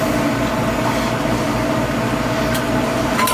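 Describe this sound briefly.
Steady machine hum with an even low throb.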